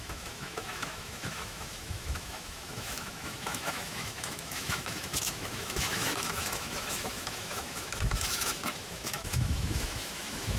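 Hand work on a wooden pole frame: poles knocking together and plant-fibre lashing strips rustling and creaking as a joint is wrapped and pulled tight. Irregular light clicks run throughout, with a few dull thumps in the second half.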